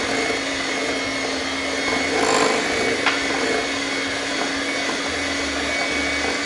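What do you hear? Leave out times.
Electric hand mixer running steadily with a motor whine, its beaters working eggs into creamed butter and sugar in a glass bowl.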